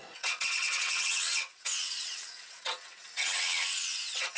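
Electric drill with a 7/16-inch bit run in two short bursts, the bit grinding on steel as it marks the bolt holes through a hook plate into a loader bucket. The whine falls away after each burst as the motor winds down.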